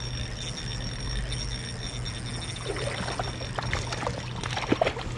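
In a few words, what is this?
water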